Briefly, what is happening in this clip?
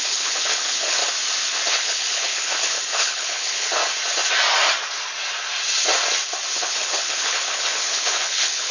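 Hand-held metal-cutting torch hissing steadily as it cuts through the steel of a forwarder's front blade, pausing briefly a few times.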